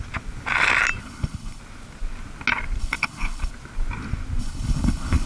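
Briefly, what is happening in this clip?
Dry weeds and brush scraping against the camera housing as someone pushes through bankside vegetation.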